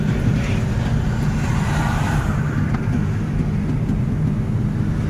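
Truck engine running steadily under way, with road noise, heard from inside the cab as a continuous low drone. A brief swell of hiss comes about one and a half seconds in.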